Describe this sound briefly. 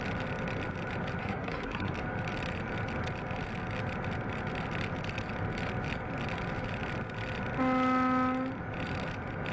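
Class 750 'brejlovec' diesel locomotive running steadily, heard from its cab: a continuous engine drone with several held tones over rail noise.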